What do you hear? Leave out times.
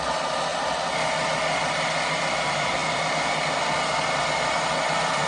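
Small bench lathe running steadily while a turning tool cuts an ebonite rod down.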